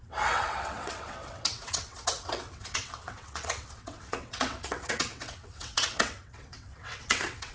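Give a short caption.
Hands-on work noises.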